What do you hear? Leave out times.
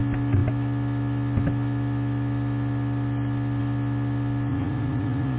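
Computer keyboard typing in short bursts of key clicks, with a few mouse clicks, over a steady electrical hum.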